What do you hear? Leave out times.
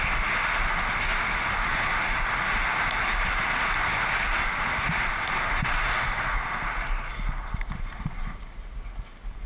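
Skis hissing and scraping over packed snow, with wind rumbling on the microphone.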